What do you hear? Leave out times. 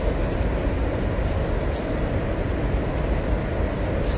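Steady outdoor rushing noise with a low rumble, with a few faint, brief rustles or ticks over it.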